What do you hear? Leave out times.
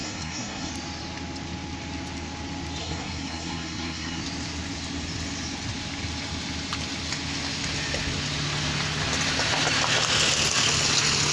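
Diesel engine of a road roller idling steadily, with a steady whine over the hum.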